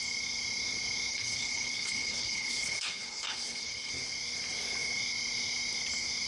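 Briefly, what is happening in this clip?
Steady, unbroken high trill of insects.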